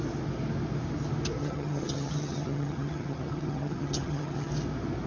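Steady low background hum, with a few faint clicks as stiff cardboard game cards are handled and swapped in the hand.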